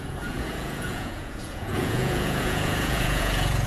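A motor vehicle's engine passing close by, growing louder from about halfway through and peaking near the end.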